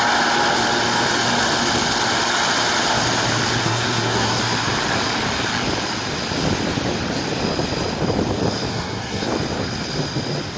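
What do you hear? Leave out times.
Turboprop aircraft engines: a steady propeller drone with a high turbine whine.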